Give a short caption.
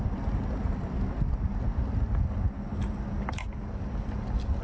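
Steady low rumble of wind buffeting the microphone outdoors, with scattered small clicks of sea-snail shells being handled and picked apart.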